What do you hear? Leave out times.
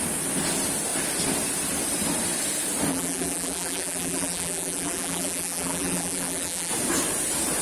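Automatic multi-nozzle juice filling machine running as its nozzles fill plastic bottles: a steady hiss with scattered clicks and knocks.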